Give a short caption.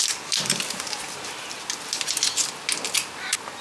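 Foil wrapper of a Whittaker's Peanut Slab chocolate bar crinkling and crackling as it is opened.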